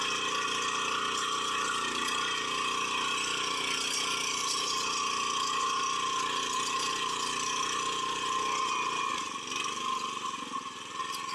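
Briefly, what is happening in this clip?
The 7 hp power weeder's small engine running steadily.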